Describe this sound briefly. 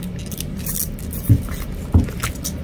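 Utility knife nicking and scraping at thick plastic shrink-wrap on a cardboard card box, with scattered sharp clicks and the rustle of the box being turned in the hands.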